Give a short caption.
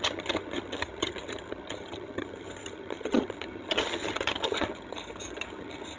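Plastic poly mailers crinkling as they are handled and cut open with scissors.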